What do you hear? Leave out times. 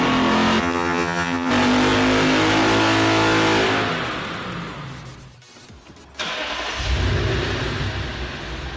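Lexus IS F's 5.0-litre V8 making a full-throttle dyno pull with the air-conditioning compressor engaged and loading the engine. The revs build to a long loud stretch.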